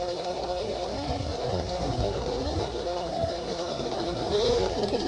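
Working scale model of a Rolls-Royce Merlin V12 aero engine running with a steady note. About four and a half seconds in it revs up briefly, then settles at a slightly higher speed.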